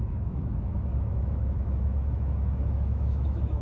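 Steady low rumble of a Volvo B11R coach cruising on the highway, heard from inside the driver's cab: engine drone and road noise.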